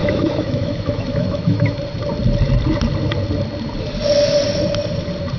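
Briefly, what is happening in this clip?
Underwater sound of a scuba diver's regulator.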